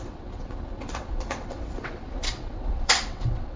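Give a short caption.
A run of irregular light clicks and taps, about a dozen.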